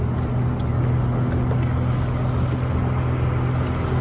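A boat motor running steadily, a low even drone that carries across the water.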